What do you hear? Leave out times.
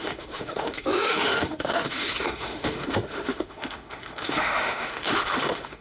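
Cardboard figure box being handled and opened: cardboard flaps and the inner cardboard tray scraping and rubbing as the tray slides out of the box, with short taps in between.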